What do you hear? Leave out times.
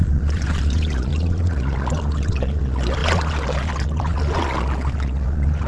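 Water trickling and splashing in irregular spatters, dripping from a wet cast net held over the water, over a steady low hum.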